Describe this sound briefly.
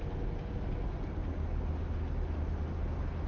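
1956 Cadillac's V8 engine and road noise heard from inside the cabin as the car is driven.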